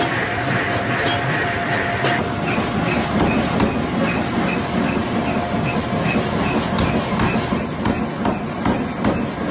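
A forging press hums steadily, then a large mechanical power hammer runs with a regular clatter and strikes a hot hammer head in sharp blows, six in quick succession in the last few seconds. The sound cuts off suddenly shortly before the end.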